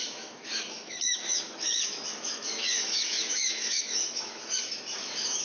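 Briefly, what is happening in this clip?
A flock of sun conures keeps up continuous shrill screeching and chattering, many calls overlapping, with a few brief knocks.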